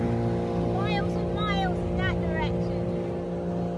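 Dinghy outboard motor running at a steady pitch under way, with the hiss of water along the hull. A few short voice-like calls sound over it in the middle.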